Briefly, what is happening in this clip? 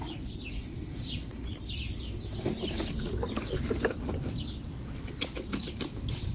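Hand trigger spray bottle squirting lemon juice onto slugs in repeated quick bursts, several squirts at a time, amid the rattle of plastic seedling trays. Birds chirp in the background.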